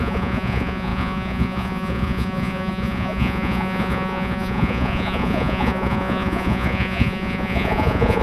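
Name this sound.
engine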